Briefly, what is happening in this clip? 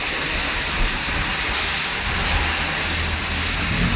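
Steady hiss of rain and traffic on a wet street.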